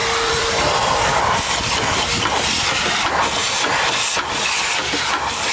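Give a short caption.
Wet/dry shop vacuum running with a steady whine as its hose sucks dirt off a stripped car floor pan, with a few sharp clicks.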